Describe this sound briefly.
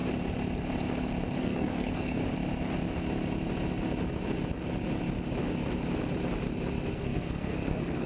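Yamaha V Star 650 Custom's V-twin engine running steadily at highway cruising speed.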